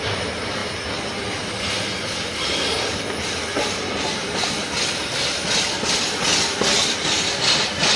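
A freight train's container wagons rolling past close by: a steady rushing hiss of steel wheels on rail with a rhythmic clatter, about two or three knocks a second, that grows louder in the second half.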